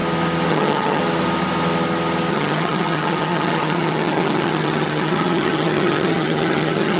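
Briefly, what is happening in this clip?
Cessna 172's piston engine and propeller droning steadily in cruise flight, heard inside the cabin over a constant rush of air noise.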